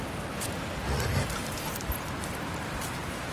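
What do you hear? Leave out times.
Scattered light ticking and pattering of flat-coated retriever puppies' paws and claws on a tarmac path, over a steady low rumble.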